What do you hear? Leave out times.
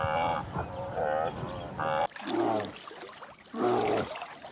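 A series of animal calls.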